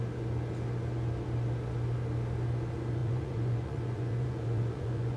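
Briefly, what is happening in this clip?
Steady low hum with a faint even hiss underneath: constant room background noise.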